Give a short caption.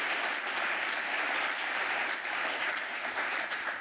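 Audience applauding.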